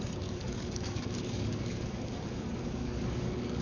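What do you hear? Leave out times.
Loaded shopping cart's wheels rolling over a concrete floor, a steady low rumble.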